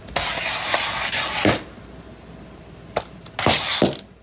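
A handful of sharp clicks and knocks over two short stretches of faint hiss. The loudest click comes about one and a half seconds in, and there are several more close together near the end.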